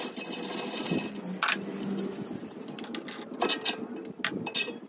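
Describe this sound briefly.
Scattered metallic clicks, knocks and rattles of hand tools and pressed-steel parts as the wheeled stand is unbolted and pulled off a small electric concrete mixer.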